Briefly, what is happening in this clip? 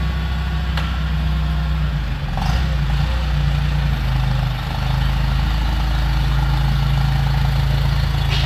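Propane (LPG) engine of a Crown counterbalance forklift running at low speed as the truck pulls off and swings through a full-lock turn. Its note shifts a couple of times along the way.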